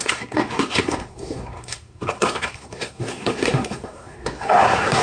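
Cardboard kit box being opened by hand: the inner tray slides and scrapes out of its printed outer sleeve, with scattered taps and scuffs, then a longer stretch of rustling and scraping from about four and a half seconds in.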